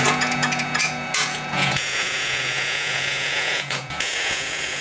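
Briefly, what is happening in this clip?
Wire-feed welder arc crackling irregularly as beads are laid on steel tubing and bracketry, over a steady low electrical hum.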